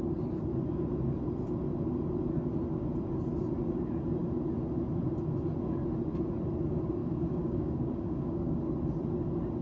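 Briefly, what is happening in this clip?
Steady in-cabin noise of a Boeing 737-800 in descent: the hum of its CFM56-7B turbofan engines and the rush of air past the fuselage, heard from a window seat by the wing. A faint steady higher hum sits over it.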